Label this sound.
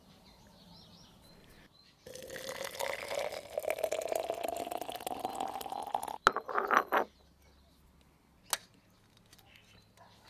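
pouring liquid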